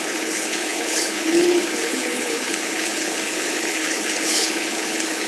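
Chicken adobo pieces frying in a nonstick pan: a steady sizzle with fine crackling. The sauce has cooked down, so the chicken is now frying in its own rendered oil.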